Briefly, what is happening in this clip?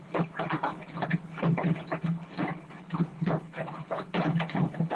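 Front-loading washing machine in its wash cycle: the drum turns and wet laundry sloshes and splashes in the water in irregular strokes, over a steady low motor hum.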